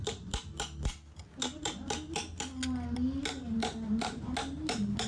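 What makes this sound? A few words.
stone carving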